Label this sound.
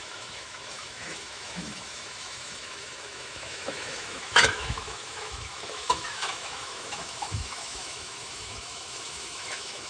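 ladle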